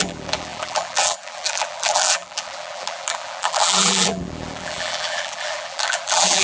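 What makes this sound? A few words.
impact wrench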